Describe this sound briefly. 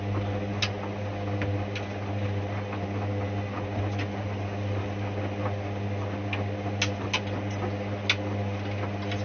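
Hoover Dynamic Next front-loading washing machine in the main wash, the drum tumbling the wet load.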